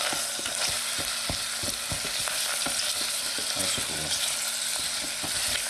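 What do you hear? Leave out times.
Sliced onions sizzling in hot olive oil in an electric pressure cooker's inner pot on sauté mode, stirred with a spatula that scrapes and taps against the pot many times. The sizzle is a steady hiss.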